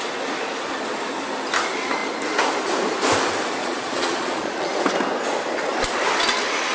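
Car assembly-line factory noise: a steady machinery din with scattered sharp metallic clanks and knocks, about half a dozen of them.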